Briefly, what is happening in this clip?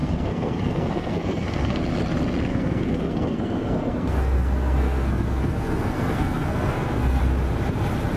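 Navy Seahawk helicopter hovering low over the sea, rotors and turbines running steadily.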